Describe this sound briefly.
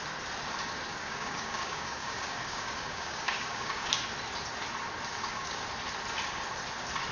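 Heavy rain falling steadily.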